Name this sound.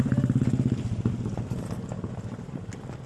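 engine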